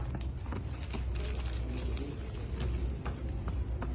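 Quick, irregular light clicks and paper rustling as bundles of hand-rolled beedis are handled and wrapped in paper labels, over a steady low rumble.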